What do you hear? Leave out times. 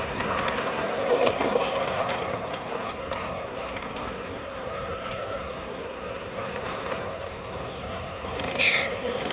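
Battery-powered toy train modelled on a KAI diesel locomotive running around its plastic track: the steady whir of its small electric motor.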